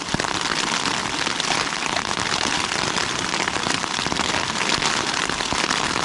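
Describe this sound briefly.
Heavy rain falling on a nylon tent fly, heard from inside the tent.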